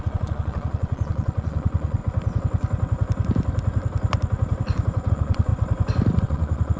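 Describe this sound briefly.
Wind buffeting the microphone while a motorcycle is ridden.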